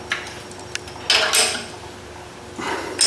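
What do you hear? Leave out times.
Metal clicks and clinks of a hand wrench tightening the intake manifold bolts on a small-block Chevy V8, coming in irregular runs of quick ticks with short pauses between.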